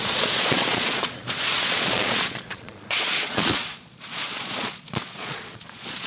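Large plastic grass-seed bags crinkling and rustling in bursts as they are handled and set down on a stack, with a few dull thumps as they land.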